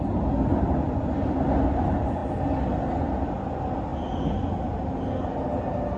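Inside a Kawasaki C151 metro car running at speed through a tunnel: a steady rumble of wheels on rail and running gear. A brief high squeal comes twice, about four and a half and five and a half seconds in.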